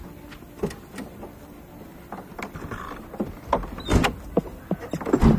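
People getting into a car: scattered knocks and rustling, with heavier thumps from the car doors about four and five and a half seconds in.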